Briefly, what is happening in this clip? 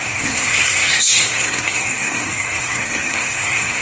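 Thin curry gravy of boiled eggs and potatoes sizzling and bubbling steadily in a kadhai, freshly thinned with water.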